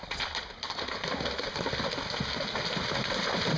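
A cob horse cantering up a shallow stream, its hooves splashing through the water, growing louder as it comes closer.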